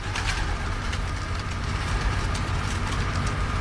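Pigeons' wings flapping in a loft, with a few sharp wing claps in the first two seconds, over a steady low rumble.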